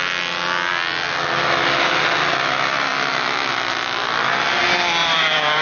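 Several control-line Bi-Slob model biplanes flying at once, their small two-stroke model engines buzzing together in a steady high-pitched drone. The pitch of each engine rises and falls as the planes circle past, one sweeping close by at the start.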